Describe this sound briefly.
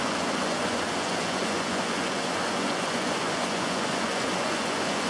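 Firehole River rushing over shallow riffles: a steady, even rush of flowing water.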